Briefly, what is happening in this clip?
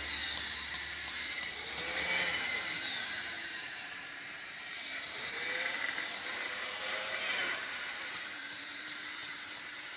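Handheld electric angle grinder cutting sandstone: a continuous high whine and gritty hiss, its pitch bending down and back up again and again.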